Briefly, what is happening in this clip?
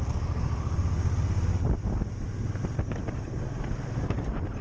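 Motorcycle engine running as the bike rides along, with wind noise buffeting the microphone over a steady low rumble.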